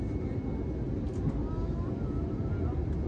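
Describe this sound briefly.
Steady cabin noise of an Airbus A320neo on approach, heard from a window seat beside the engine: a deep, continuous rumble of engine and airflow, growing slightly louder past the midpoint.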